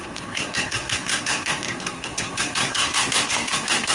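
Wire whisk beating eggs in a plastic bowl: a fast, even clicking of the wires against the bowl, about five strokes a second.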